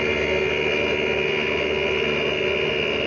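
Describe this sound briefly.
Electric stand mixer running steadily at speed, its flat beater churning cake batter in a steel bowl, with a constant motor whine.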